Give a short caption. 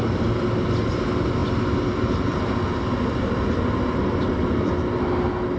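New Holland T4.110 tractor's four-cylinder diesel engine running steadily as it drives through pond water on wide flotation tyres, the tyres churning and splashing the water.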